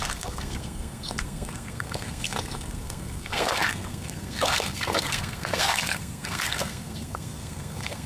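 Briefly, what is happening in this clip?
Intermittent splashing and sloshing of shallow muddy water as hands grope through a flooded rice-field puddle for fish.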